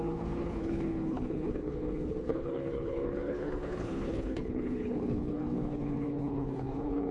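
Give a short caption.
Aprilia RSV4 V4 engine with a Yoshimura exhaust, heard onboard, its pitch rising and falling again and again as the throttle is opened out of each curve and rolled off into the next. Steady wind rush on the microphone runs underneath.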